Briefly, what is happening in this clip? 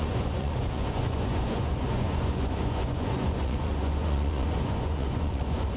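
Steady rush of air in the cockpit of a Schweizer 2-33A glider on aerotow, with heavy low wind rumble buffeting the microphone.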